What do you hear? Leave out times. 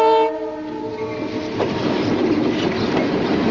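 Diesel switcher locomotive's multi-note air horn blowing the grade-crossing signal: long, long, short, long.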